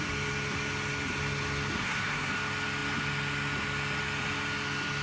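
Prusa i3 3D printer running a print: its stepper motors hum in low tones that jump to a new pitch every half second or so as the print head changes moves, over the steady hiss and whine of its cooling fans.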